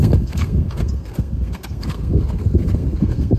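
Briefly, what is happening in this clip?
A mare's hooves striking the dirt footing of a round pen as she goes around on the lunge line, in a steady run of footfalls.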